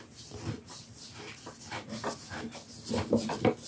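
Sections of a shelf pole being twisted together by hand at a stiff threaded plastic joint: a run of small rubbing, creaking and clicking noises, busier in the last second.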